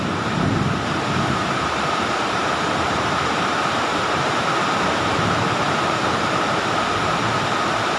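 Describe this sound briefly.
Steady rain falling on tree and shrub leaves, an even hiss with a steady tone held underneath.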